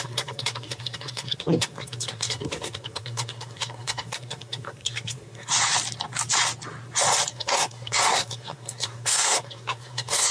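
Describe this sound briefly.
Close-up eating sounds of jjajangmyeon: noodles slurped in short, loud bursts at irregular intervals, with chewing between them.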